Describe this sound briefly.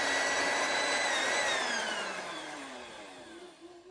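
Electric hand mixer whipping double cream in a glass bowl, running at a steady high whine.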